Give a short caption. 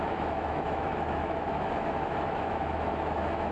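Vagonmash 81-series metro train accelerating away from a station, heard from inside the passenger car.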